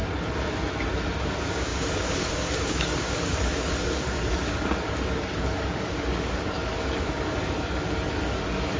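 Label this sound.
frying food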